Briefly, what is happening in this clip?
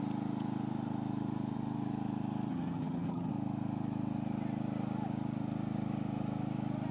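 Riding lawn mower engine running steadily at an even speed, a constant hum.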